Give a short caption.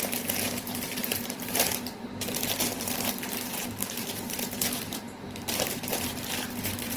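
Small plastic bags crinkling and rustling in irregular crackles as they are handled and packed.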